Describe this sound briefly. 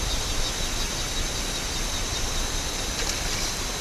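Steady rushing of wind and water around a small boat, with light splashing of a hooked fish thrashing at the surface as it is netted.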